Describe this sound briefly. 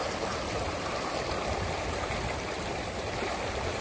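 Steady rush of running stream water, even and unbroken.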